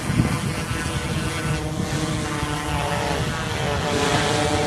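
DJI Inspire 1 quadcopter's rotors running in flight: a steady whine of several tones that shifts a little in pitch as it manoeuvres, over a low wind rumble on the microphone.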